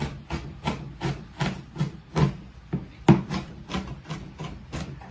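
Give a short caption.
Chef's knife mincing onion on a plastic cutting board.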